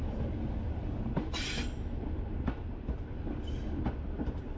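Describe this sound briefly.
Class 205 'Thumper' diesel-electric multiple unit on the move, its English Electric four-cylinder diesel engine and running gear giving a steady, loud low rumble. About half a dozen short, high-pitched squeaks from the wheels on the rails are scattered through it.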